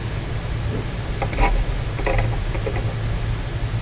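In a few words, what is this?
computer mouse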